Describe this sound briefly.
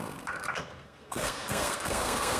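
Impact wrench tightening a lower control arm bolt.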